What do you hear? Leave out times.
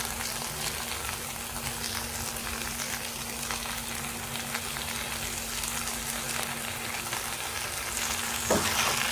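Chicken and tomato masala sizzling in a nonstick frying pan.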